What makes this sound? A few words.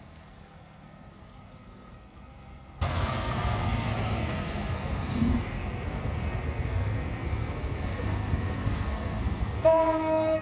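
truck horn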